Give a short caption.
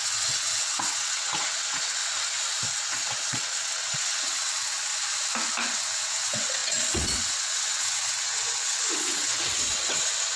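Steady sizzling of a bolognese base frying in a pot.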